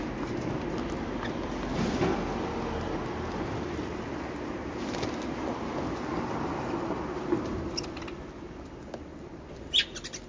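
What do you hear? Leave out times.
Budgerigars at a seed tray.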